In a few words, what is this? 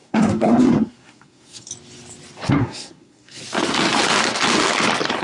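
chip bag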